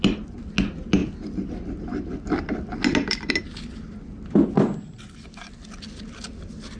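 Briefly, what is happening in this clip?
Metal valve parts and seats clinking and scraping against an FMC John Bean R10 pump head as they are worked loose and pulled out by hand. It is a run of light metallic clicks and clinks, some ringing briefly.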